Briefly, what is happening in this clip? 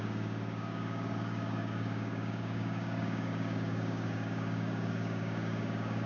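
Cummins 220 diesel engine of a four-axle truck-mounted Lima Model 65-T shovel's carrier, running as the heavy machine drives slowly along a dirt road.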